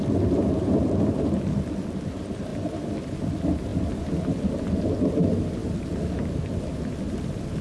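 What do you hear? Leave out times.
Thunder rolling.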